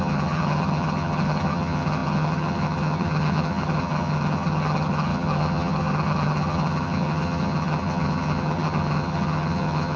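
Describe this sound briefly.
1978 Johnson 115 hp Sea Horse V4 two-stroke outboard running steadily at low speed with its cowling off. One cylinder is not firing properly.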